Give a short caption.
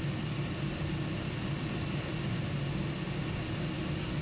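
Steady running noise of a VRE commuter train in motion, heard from on board: an even low hum and wheel noise that holds constant throughout.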